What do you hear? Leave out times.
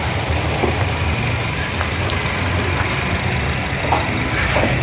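Honda Jazz GE8's four-cylinder engine idling steadily with its hood open, a low even hum, with a few faint clicks now and then.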